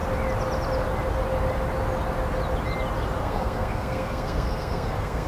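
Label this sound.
birdsong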